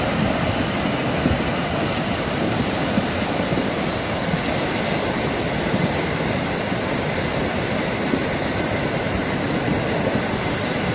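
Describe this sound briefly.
Swollen, muddy river in flood: fast water rushing and pouring over a broken crossing, a steady, unbroken noise of churning water.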